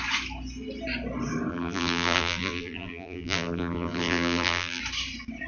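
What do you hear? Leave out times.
Panasonic top-load automatic washing machine agitating a full load.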